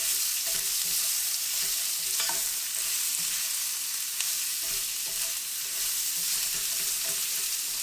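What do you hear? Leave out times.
Sliced onion, bell pepper and green beans sizzling in hot oil in a wok, stirred and tossed with a silicone spatula.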